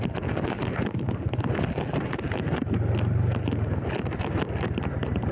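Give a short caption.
Small motorcycle engine running steadily on a rough mountain road.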